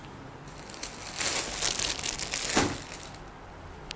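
Plastic packaging crinkling and rustling as packets of underwear are handled, loudest from about one to two and a half seconds in, with a couple of light clicks near the end.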